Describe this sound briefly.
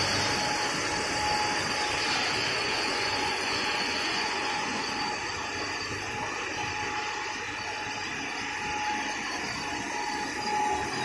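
Pet food extrusion line running: steady mechanical noise from the extruder and conveyors, with a thin steady whine through it, easing a little in the latter part.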